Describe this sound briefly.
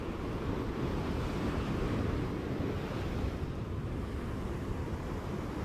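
Ocean surf breaking and washing over a rock ledge, rising and easing as the waves come in, with wind buffeting the microphone.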